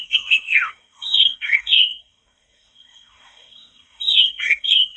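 Common iora (sirtu) singing: two phrases of clear whistled notes, several sliding steeply down in pitch, with a pause of about two seconds between them.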